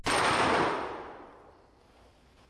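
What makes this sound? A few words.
rifle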